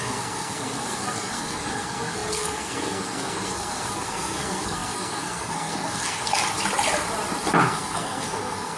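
Hot water running steadily from a tap into a sink. Near the end come a light click and then a sharper knock.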